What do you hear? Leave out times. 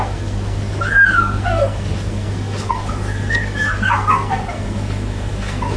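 Young poodle puppies whimpering and squeaking.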